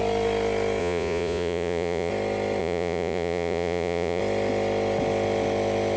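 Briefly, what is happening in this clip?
Cordless electric air pump running steadily as it pumps air into the expansion vessel to recharge it to 3 bar. It starts abruptly just after the button is pressed.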